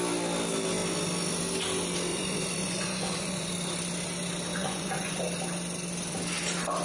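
Hamilton Beach centrifugal juicer's motor spinning down after it has been switched off: a whine that falls in pitch and fades over the first second or two. A few light clicks and knocks come near the end.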